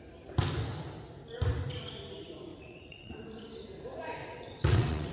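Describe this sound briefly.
Volleyball rally in a gym.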